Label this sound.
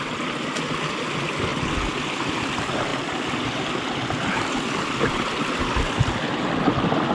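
running water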